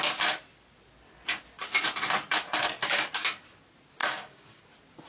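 Metal needles of a double-bed knitting machine clicking as stitches are transferred with a hand transfer tool (decker) and needles are pushed along the needle bed for crown decreases: quick runs of light metallic clicks, a pause about half a second in, another run of clicks, then one sharp single click a little past three and a half seconds in.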